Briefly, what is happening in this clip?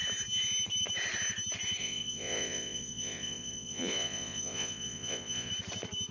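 Footsteps crunching on a gravel dirt track at a walking pace, over the faint low hum of a motor scooter's engine as it rides up the track, with a thin steady high whine behind.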